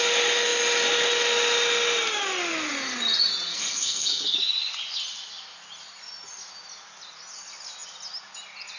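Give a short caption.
Electric hand mixer whisking eggs and sugar.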